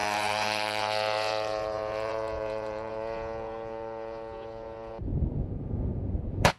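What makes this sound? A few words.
drone engine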